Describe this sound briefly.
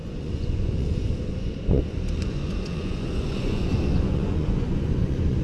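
Wind buffeting a bicycle-mounted action camera's microphone, with road rumble from riding on asphalt.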